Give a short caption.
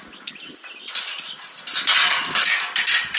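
Metal pipe-panel gate being unlatched and swung open.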